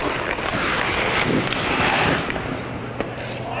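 Ice hockey skates scraping and carving on rink ice, with scattered sharp clicks of sticks and pucks.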